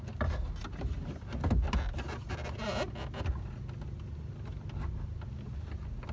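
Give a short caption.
Handling noise from a car stereo head unit and its wiring being pushed into the dash.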